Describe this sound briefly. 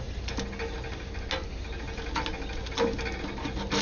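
Metal chimney pipe sections of a OneTigris Tiger Roar wood stove being twisted and pushed together, the narrow end worked into the wider one: irregular metal-on-metal scraping and clicks.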